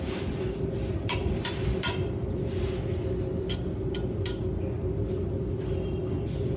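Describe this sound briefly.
Metal spoon clinking against the side of a stainless steel pot while stirring glass noodles in broth.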